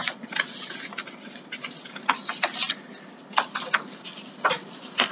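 A few faint, irregular clicks and ticks in a quiet room, the loudest about five seconds in.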